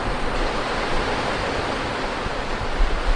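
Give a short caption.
Steady rush of wind, rain and sea aboard a sailing yacht under way in the rain.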